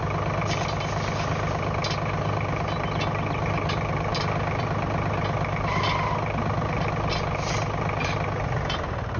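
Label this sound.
toy vehicle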